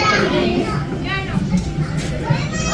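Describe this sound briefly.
Children's voices: several kids talking and calling out in high, rising and falling voices over general visitor chatter.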